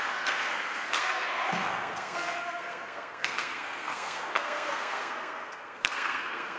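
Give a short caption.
Ice hockey play in an indoor rink: skate blades scraping the ice under repeated sharp clacks of sticks on the puck and the puck striking the boards.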